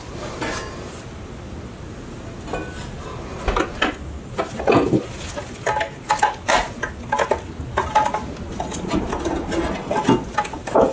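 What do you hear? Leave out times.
Pressed-steel toy truck parts clinking and tapping as they are handled and set on a wooden bench.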